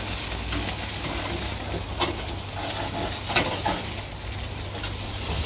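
Burgers and chicken sizzling on a barbecue grill, with a few sharp pops and crackles from the fat.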